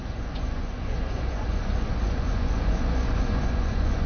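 Steady deep rumble of a coach bus under way, heard from inside the passenger cabin.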